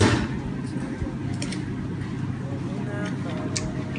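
A single short, crisp bite into a slice of firm persimmon about a quarter second in, then a steady low background hum.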